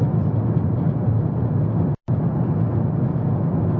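Jet airliner cabin noise in flight: a steady low rumble of engines and airflow heard inside the cabin. It drops out completely for a moment about two seconds in.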